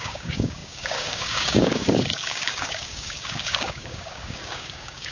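Rustling of grass and rice plants with irregular splashing and sloshing of shallow water as someone reaches in by hand; louder about one and a half seconds in.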